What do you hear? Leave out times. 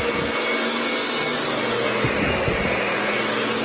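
Lindhaus Diamante upright vacuum cleaner: a few clicks.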